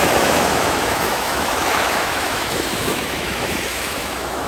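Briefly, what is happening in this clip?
Small waves breaking and washing up a fine pebble beach.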